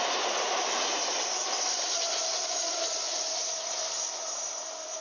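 WESTbahn Stadler KISS double-deck electric multiple unit passing close at speed: a loud rush of wheels on rail and air with a steady whine through it, starting to fade near the end as the train pulls away.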